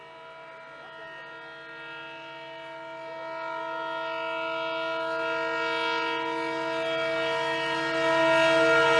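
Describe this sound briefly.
A WDP-4D diesel locomotive's multi-tone air horn sounds in one long, unbroken blast, growing steadily louder as the locomotive approaches.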